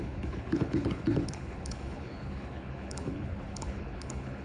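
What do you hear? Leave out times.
Typing on a computer keyboard with white keycaps and an aluminium case.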